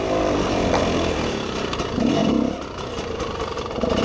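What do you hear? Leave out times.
Enduro motorcycle engine revving up and back down over and over as the rider works the throttle along a twisty forest trail.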